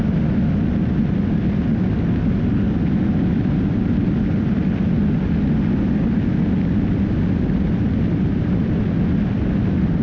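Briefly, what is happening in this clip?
Motorcycle at speed on a highway, heard from a camera mounted low on the bike: a steady, loud rush of wind and road noise.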